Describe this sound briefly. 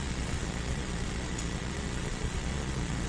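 Idling traffic.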